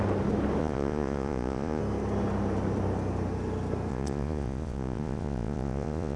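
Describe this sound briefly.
ATV (quad bike) engine running steadily while riding, its speed shifting a little as it goes.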